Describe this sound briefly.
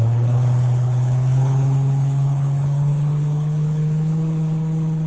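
Cummins diesel drag truck launching and running down the track under full power.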